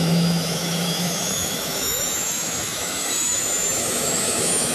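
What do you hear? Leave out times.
Jet engine on a test stand spooling up. A steady high whine.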